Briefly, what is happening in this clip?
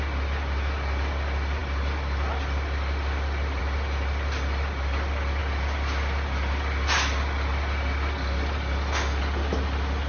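Crane truck's diesel engine running steadily, a loud constant low drone, with a few sharp knocks and clanks scattered through it.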